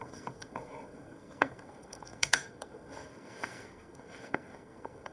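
Scattered light clicks and taps of plastic LED bulbs and their lamp sockets being handled, with a sharper pair of clicks about two and a half seconds in.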